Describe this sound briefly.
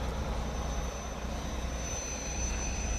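Detroit Series 60 inline-six turbo-diesel of a 1993 Freightliner FLD120 dump truck idling steadily, with a thin high whine held over the low engine sound.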